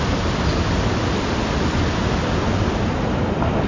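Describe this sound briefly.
Steady rush of a shallow river running over rocks.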